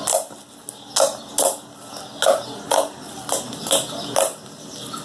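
Butter snow slime being pressed and stretched by hand, giving about nine sharp wet pops and clicks, roughly two a second, as trapped air is squeezed out.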